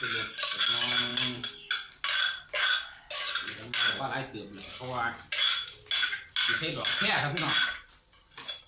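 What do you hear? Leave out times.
A metal spoon scraping and clinking against the inside of a mortar in quick, irregular strokes as a mixture is stirred and mashed.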